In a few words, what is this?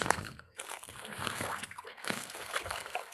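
water splashing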